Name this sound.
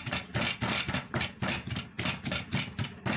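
mortar and pestle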